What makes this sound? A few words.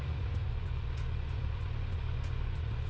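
motorcycle engine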